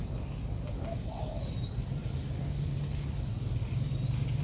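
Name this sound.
birds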